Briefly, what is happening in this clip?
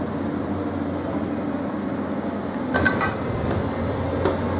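A large machine running with a steady low rumble and hum.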